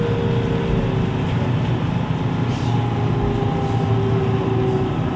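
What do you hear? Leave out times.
Running sound inside a JR West 207 series electric train: the early-type VVVF inverter's whine falls steadily in pitch as the train slows under braking, over a continuous rumble of wheels on rail.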